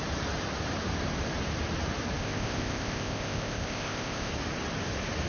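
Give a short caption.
Waterfall roar.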